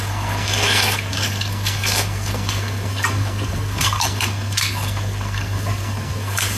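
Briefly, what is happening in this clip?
Close-miked chewing and biting of braised pork trotter: irregular wet, sticky mouth clicks and smacks.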